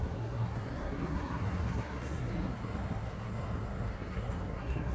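Steady low outdoor rumble, such as road traffic or wind on an open street, with no distinct events.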